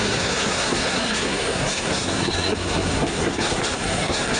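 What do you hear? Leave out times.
Class 222 Meridian diesel multiple unit pulling away, its underfloor Cummins diesel engines running under power with wheels clicking over the rail joints and points.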